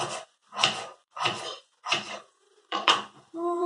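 Steady rhythmic knocking, about three strokes every two seconds; near the end a voice begins singing a held note.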